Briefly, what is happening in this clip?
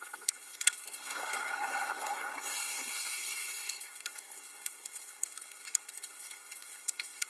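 Underwater sound of a scuba diver breathing through a regulator.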